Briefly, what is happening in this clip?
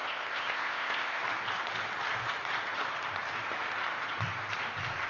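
Audience applauding.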